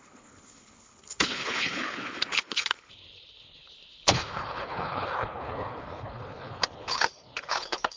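Two hunting gunshots about three seconds apart, each followed by a long echo rolling off the hillside. A cluster of shorter sharp cracks comes near the end.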